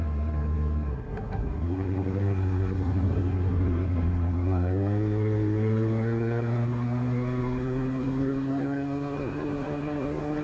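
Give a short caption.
Suzuki GSR750's inline-four engine heard through a Fuel stainless round slip-on exhaust with the dB-killer fitted, running at part throttle.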